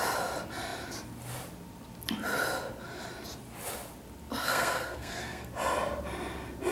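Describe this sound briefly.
A woman breathing hard during floor exercises.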